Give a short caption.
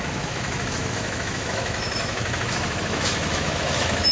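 Engine of a Piaggio Ape three-wheeler goods carrier running at low speed as it crawls over a rutted road, with a few sharp clicks and knocks along the way.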